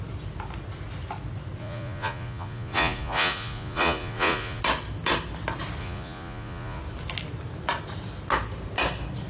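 A broad kitchen knife chopping garlic cloves on a plastic cutting board: a run of six sharp knocks about two and a half seconds in, then three more near the end.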